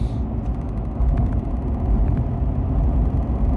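Steady low rumble of a car, heard from inside its cabin, with a couple of light clicks.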